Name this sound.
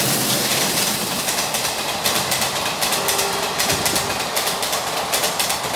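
passing train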